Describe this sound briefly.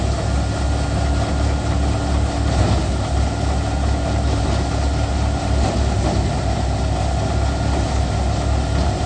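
Tractor engine running at a steady speed while powering a five-fan paddy thresher, giving a loud, steady, deep drone.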